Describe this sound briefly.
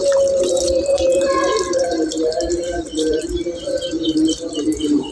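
Water trickling and dripping from a small homemade cement-and-styrofoam tabletop waterfall into its shallow pool, running on without a break.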